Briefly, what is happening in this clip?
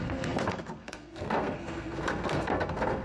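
Handling noise from stiff plastic paint-tray liners being taken off a shelf and set into a wire shopping cart.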